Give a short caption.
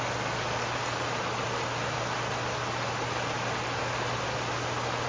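Liquid nitrogen boiling off around a cold-soaked aluminium and Teflon mock-up plate: a steady hiss like rain, with a steady low hum underneath.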